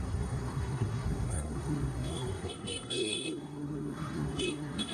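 Street traffic: a steady low engine rumble with vehicle horns honking, once around the middle and again near the end.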